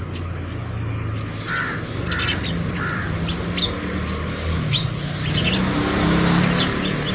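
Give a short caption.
House sparrows at a seed feeder chirping.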